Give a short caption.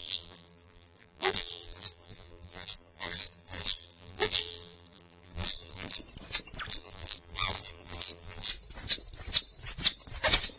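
Forest squirrel (tupai) calls played as a hunting lure.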